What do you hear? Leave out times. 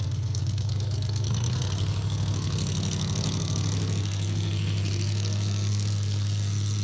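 LS-swapped 6.0 V8 with headers in a lifted Jeep Wrangler YJ, running at a steady part-throttle note while it wades through deep water.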